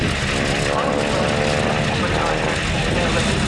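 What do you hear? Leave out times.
Travel Air Type R Mystery Ship's propeller engine droning loudly through a low display pass overhead, its pitch sliding as the aircraft comes and goes.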